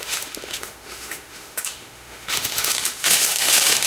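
Mouth chewing and smacking on a bite of sub sandwich, then a Miss Vickie's potato chip bag crinkling loudly as it is picked up and handled, starting about two and a half seconds in.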